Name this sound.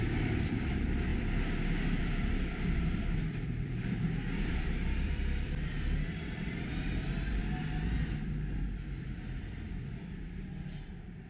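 engine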